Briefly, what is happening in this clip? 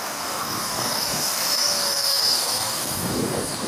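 The twin brushed electric motors and three-blade props of a micro RC P-38 warbird whining high and thin in flight.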